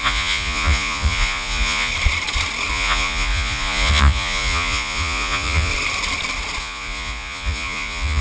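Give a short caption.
Dirt bike engine running under way on a rough gravel trail, heard from on the bike.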